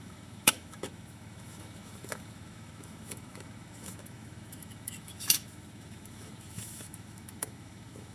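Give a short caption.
Scissors snipping the clear plastic fasteners that hold a small doll in its cardboard box, with the box and plastic being handled: about a dozen sharp, separate clicks and snips at uneven intervals, over a steady low hum.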